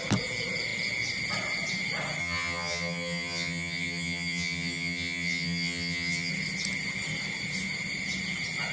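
Insects chirring steadily in a high even drone, with a sharp click about half a second in and another near the end.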